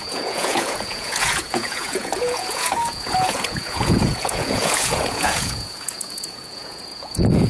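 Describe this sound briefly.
Shallow seawater splashing and sloshing in irregular swishes as a landing net is swept through it to scoop up young mullet for bait.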